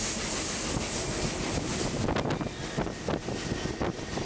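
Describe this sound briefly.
Rocky Mountaineer passenger train running along the track with a steady rush of wind and rolling noise.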